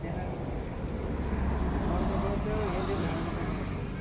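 Indistinct voices over the low rumble of a passing vehicle, which swells to its loudest around the middle and then eases off.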